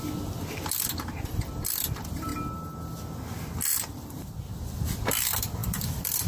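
Socket ratchet clicking in about five short bursts, one to two seconds apart, as the oil pan drain plug is snugged down under the car.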